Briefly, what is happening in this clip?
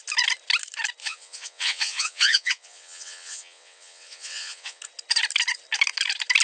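Metal parts and hand tools clinking, scraping and clattering as a fixture is clamped onto a milling machine table.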